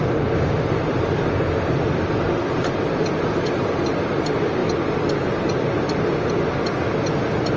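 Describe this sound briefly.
Steady low engine hum and road noise heard from inside a car cabin as the car moves slowly along a paved street.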